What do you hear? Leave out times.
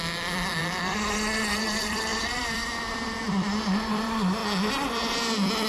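Small two-stroke nitro glow engine of an RC boat, a Kyosho GT32 marine, running on the water with a steady pitched drone. Its pitch dips and rises again several times.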